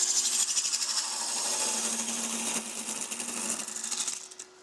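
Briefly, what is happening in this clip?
Spindle gouge cutting a wooden blank spinning on a lathe, removing wood to shape it: a dense, fast-chattering hiss in two passes.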